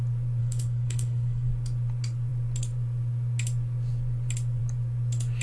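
Computer mouse and keyboard clicks: about a dozen sharp, irregularly spaced clicks over a steady low hum.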